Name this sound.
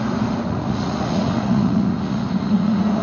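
siren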